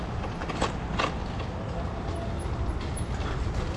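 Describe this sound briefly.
Talaria electric dirt bike ridden over a rough dirt trail: tyres crunching over dirt and dry leaves, with many short knocks and rattles from the bike over bumps and a steady low rumble of wind on the microphone.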